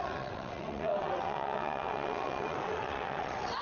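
Indistinct voices of several people talking in a large hall, none of them clear.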